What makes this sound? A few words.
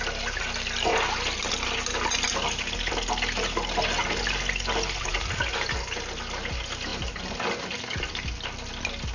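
deep fryer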